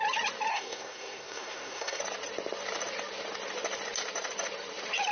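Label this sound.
mortar and pestle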